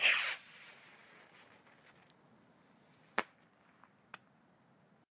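Estes model rocket motor firing as the Tercel boost glider launches: a sharp whoosh of about half a second that falls quickly in pitch, trailing off into a fading hiss. Two sharp clicks follow later.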